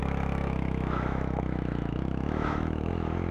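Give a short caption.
Suzuki GS150SE's 150 cc single-cylinder four-stroke engine working hard in first gear up a steep, rocky trail.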